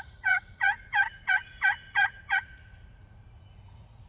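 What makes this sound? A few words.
turkey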